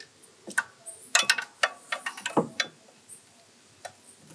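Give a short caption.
Socket ratchet wrench on an extension clicking in short irregular bursts, with metal clinks of the tool against the parts, as a bracket bolt is undone.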